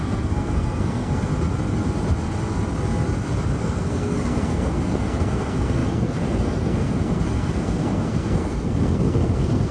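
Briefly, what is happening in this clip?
Bajaj Pulsar NS200's single-cylinder engine pulling under acceleration at road speed.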